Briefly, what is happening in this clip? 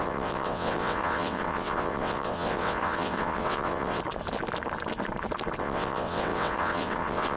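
Water boiling in a pot: a steady bubbling with fine popping that does not change.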